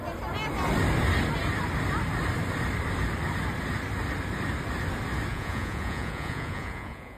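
A Shinkansen train running past: a loud, even rush of noise that builds about half a second in, holds for some six seconds and fades near the end, with people chattering.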